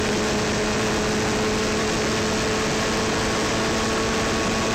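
Formula Ford race car's four-cylinder engine heard from the cockpit, running at a steady high pitch while the car travels at speed, with a constant rush of wind and road noise.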